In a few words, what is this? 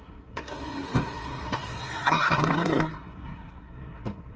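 power drill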